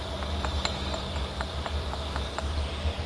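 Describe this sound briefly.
Oxygen-fuel burner on a glass lathe burning with a steady hiss over a low hum.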